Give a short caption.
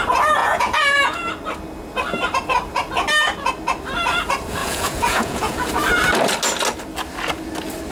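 Birds calling in repeated clusters of short, pitched calls.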